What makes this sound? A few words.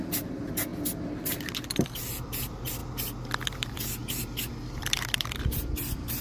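spray can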